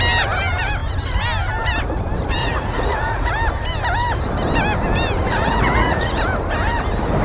Delaware Bay location (Fortescue, NJ); a sectioned off (protected)beach area for birds migrating up the eastern coast of the USA.
22 May 2017, ~17:00